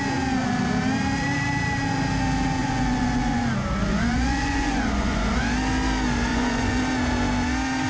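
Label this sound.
drone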